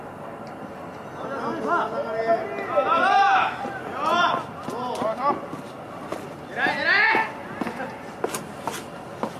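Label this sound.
crowd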